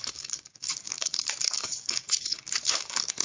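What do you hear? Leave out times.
Metallic foil trading-card pack wrapper being torn open and crinkled by hand: a dense run of sharp crackles and crinkles with a few short pauses.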